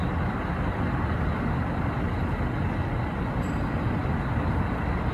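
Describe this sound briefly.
Steady low rumble of distant traffic and city hum, with faint high-pitched pulses repeating evenly over it.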